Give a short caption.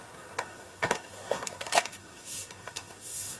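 Sizzix Big Shot die-cutting machine being set down and its clear acrylic cutting plates and dies handled on its platform: scattered plastic clicks and light knocks.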